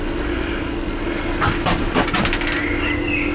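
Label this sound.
bird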